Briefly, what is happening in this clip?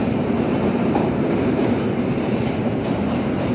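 Vintage R1/R9-series New York City subway train running past along the platform: a steady, loud rumble of steel wheels on rail with clattering over the rail joints.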